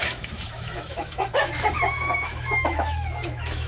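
Chickens clucking and a rooster crowing, in short scattered calls through the middle. Plastic sheeting rustles briefly at the start.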